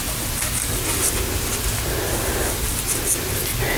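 A gardening knife tip wiggling and poking drainage holes through the bottom of a soil-filled disposable coffee cup, heard as faint scratches and small clicks spaced irregularly.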